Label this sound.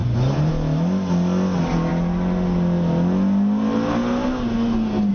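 car engine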